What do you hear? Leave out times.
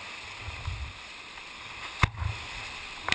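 Rushing whitewater of a river in flood, heard from a kayak.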